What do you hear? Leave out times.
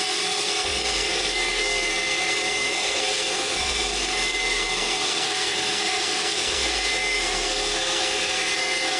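Belt grinder with a small contact wheel grinding fullers into a steel falchion blade: a steady, loud grinding hiss from the belt on the steel, over the machine's running hum.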